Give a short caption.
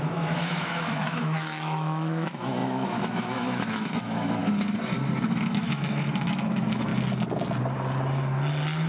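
Mitsubishi Lancer Evolution rally cars at full throttle, engines revving up in steps through quick gear changes, pass after pass.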